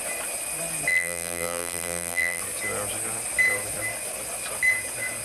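Bedside patient monitor beeping in time with the patient's heartbeat: one short, high beep about every second and a quarter, with low murmured voices underneath.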